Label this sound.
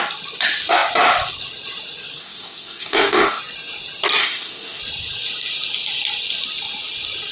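frying pan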